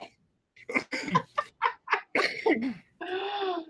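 People laughing in a run of short bursts after a brief pause, ending in a longer held vocal sound near the end.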